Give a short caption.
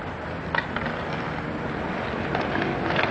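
Hockey sticks and balls clacking sharply on asphalt a few times, over a steady low engine-like hum.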